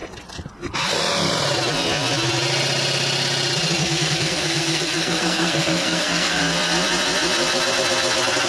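Corded Ryobi jigsaw cutting through a white-faced board. The saw starts about half a second in, runs steadily through the cut, and stops near the end.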